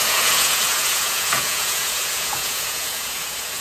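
Marinara sauce hitting hot olive oil and onions in a stainless steel frying pan: a loud sizzle that starts suddenly and slowly dies down. There is a light knock about one and a half seconds in.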